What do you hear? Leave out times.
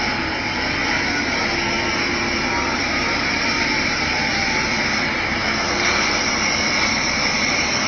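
High-pressure water cannon jet from a fire engine spraying: a steady, unbroken rushing hiss.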